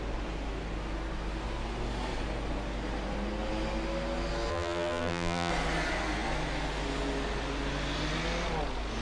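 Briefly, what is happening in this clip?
Close street traffic: the engines of cars and pickup trucks passing and pulling away, their pitch rising and falling as they speed up and slow down, over a steady low rumble of the road.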